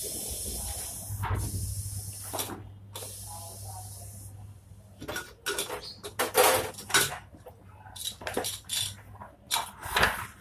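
Steam hissing hard out of a pressure cooker's vent as its whistle weight is lifted off, letting out the remaining pressure: a steady high hiss for about five seconds with a short break near the middle. It is followed by a run of metal clicks and clanks as the aluminium lid is twisted open and lifted off.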